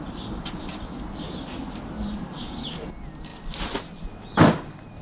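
Birds chirping over steady outdoor background noise, then a sharp thud about four and a half seconds in as the egg-drop contraption, an egg taped to inflatable air cushions, lands on gravel.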